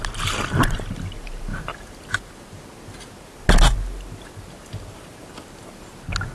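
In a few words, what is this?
speargun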